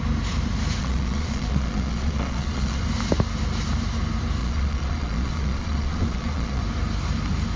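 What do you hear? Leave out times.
Steady low rumble of idling route minibuses and road traffic.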